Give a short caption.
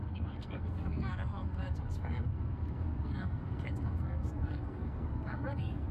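Steady low rumble of a moving car heard from inside its cabin, with muffled voices over it.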